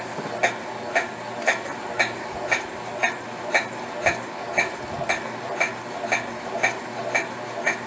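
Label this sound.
ticking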